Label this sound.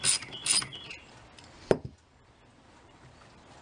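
ratchet wrench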